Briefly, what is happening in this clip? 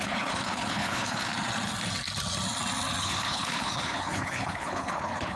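Electric model railway locomotive running past at speed, its motor whirring and its wheels clicking on the track.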